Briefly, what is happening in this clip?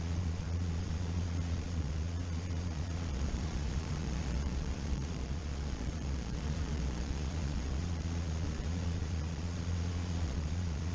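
Motor yacht under way at speed: a steady rush of churning wake water and wind buffeting the microphone, over a constant low drone from the boat.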